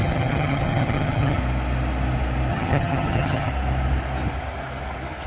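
Telehandler's diesel engine running steadily at low revs, a deep, even hum that grows somewhat quieter over the last two seconds.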